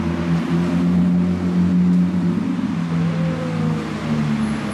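Car engine idling steadily, its note dipping slightly past the middle and coming back up.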